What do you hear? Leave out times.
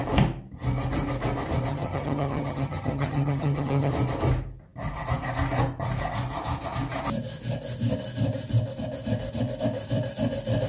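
Hand scraper scraping flaking paint and rust off an old pipe wrench's handle and jaw in quick, repeated rasping strokes.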